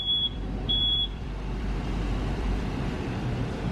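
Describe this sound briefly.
A heavy vehicle's engine running with a steady low rumble.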